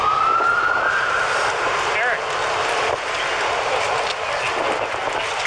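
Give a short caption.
An emergency vehicle siren wailing.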